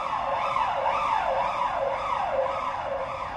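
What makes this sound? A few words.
siren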